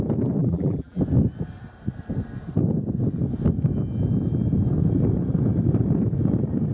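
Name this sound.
wind noise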